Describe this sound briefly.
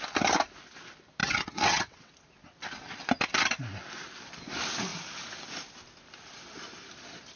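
A long-handled hand hoe scraping dung and leaf litter off a dirt cowshed floor. It comes as several irregular, noisy scraping strokes with rustling between them.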